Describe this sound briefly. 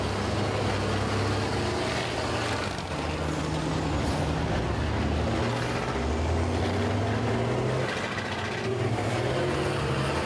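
School bus engines revving up and down under heavy load as the buses ram and push against each other, with scattered knocks and crunches of metal.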